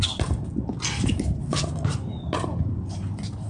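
Pickleball rally: paddles striking the hollow plastic ball, sharp pops roughly a second apart, with fainter shoe scuffs on the hard court between hits.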